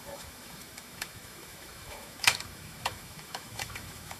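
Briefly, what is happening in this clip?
Scattered light clicks and taps of the cardboard retail box of a Boya BY-LM10 lapel mic being handled and opened, its inner tray slid out; about five separate ticks.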